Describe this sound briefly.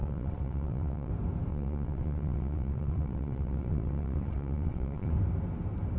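Steady low rumble of a car driving through a road tunnel, heard from inside the cabin: road and engine noise.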